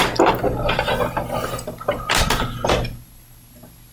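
Handling noise from a webcam being repositioned: a few irregular knocks and clicks with rubbing in between, dying away near the end.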